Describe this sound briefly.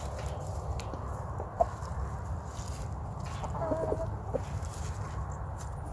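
Backyard hens and a rooster clucking quietly a few times while they scratch and peck through dry leaf litter, with scattered sharp clicks and rustles from their feet and beaks.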